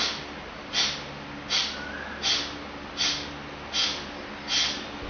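Seven short, forceful exhalations through the right nostril, the left nostril held closed with the fingers, evenly paced at about one every three-quarters of a second. This is the rapid one-nostril breathing of a yoga pranayama exercise.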